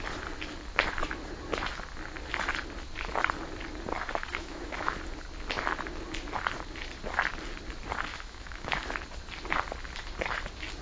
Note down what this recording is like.
“Sunsetsound 2020, Levice” a soundwalk in four movements. Soundwalk in four movements realized in the frame of the project Sunsetsound. Movements 1 & 2: Levice, CN, Italy, Saturday, September 5th, 2020: First movements: start at 5:23 p.m. end at 6:01 p.m. duration 35’29”, Second movement: start at 6:33 p.m. end at 7:21 p.m. duration 48’02”, Total duration of recording: 01:23:05, Movement 3&4: same path as Movements 1&2, Monday December 21st at Winter solstice (for this place solstice will happen at 10:02 a.am.). Third movement: start at 9:11 end at 10:06, total duration 55’ 13”, Fourth movement: start at 10:07 end at 11:03, total duration 55’ 39”, As binaural recording is suggested headphones listening. All paths are associated with synchronized GPS track recorded in the (kmz, kml, gpx) files downloadable here: first path/movement: second path/movement: third& fourth path/movement: